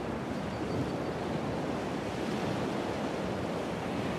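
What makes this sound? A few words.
water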